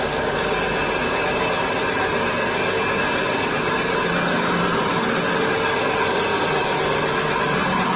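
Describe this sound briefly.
Counter-rotating brush (CRB) carpet machine running steadily, its electric motor driving two brushes spinning in opposite directions to agitate the carpet fibres. A steady motor hum with a constant whine throughout.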